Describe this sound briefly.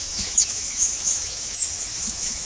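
Outdoor garden ambience: a steady high chorus of insects and birds, with a few short, sharp bird chirps.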